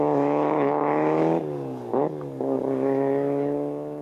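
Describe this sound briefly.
Rally cars at full throttle, one after another, starting with a Peugeot 205: engine pitch climbs and drops sharply with each gear change. The sound fades for a moment early on and later cuts abruptly to another, fuller-sounding car revving hard.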